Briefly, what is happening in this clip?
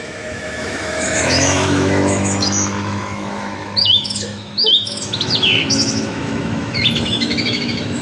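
Small birds chirping in short, quick calls that fall in pitch, coming in clusters.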